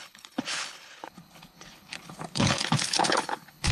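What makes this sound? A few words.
power drill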